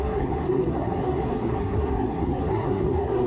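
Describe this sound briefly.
Siemens S70 light rail car running between stations, heard from inside.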